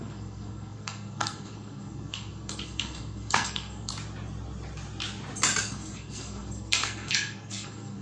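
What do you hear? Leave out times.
Irregular clicks and clacks of hard plastic parts being handled and fitted into a plastic electrical enclosure.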